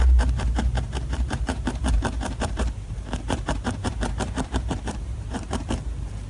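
A barbed felting needle stabbing repeatedly into wool, a quick, even run of ticks at about six a second.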